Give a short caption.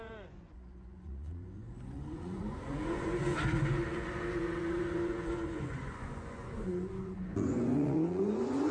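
A car engine accelerating hard.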